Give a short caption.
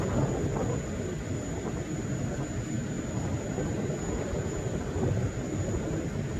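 Wind buffeting the microphone.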